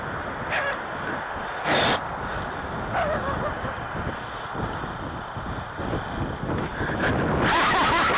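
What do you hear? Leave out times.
Wind buffeting the microphone in a steady rush.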